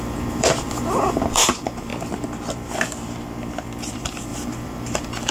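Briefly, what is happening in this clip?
Light, rapid clicking taps on a hard pink plastic toy beauty-set case as fingers tap and handle it: a short run of clicks.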